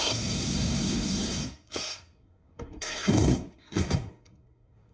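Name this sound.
drill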